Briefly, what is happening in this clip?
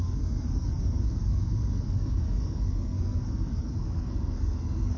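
Car driving along a paved road, heard from inside the cabin: a steady low rumble with tyre hiss.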